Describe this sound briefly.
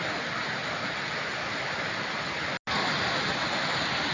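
Small waterfall pouring over rocks into a shallow pool: a steady rush of falling, splashing water.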